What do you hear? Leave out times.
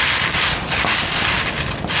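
Hands preparing fresh vegetables on a wooden camp table, green onions and a carrot among them: rustling comes and goes, broken by scattered sharp clicks and taps.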